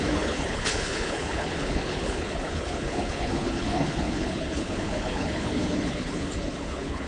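An Indian Railways electric local train (EMU) running past at speed: a steady, loud rumble of the coaches and their wheels on the rails, with a sharp click about half a second in.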